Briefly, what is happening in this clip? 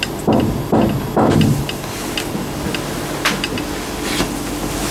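Three knocks on a door in quick succession.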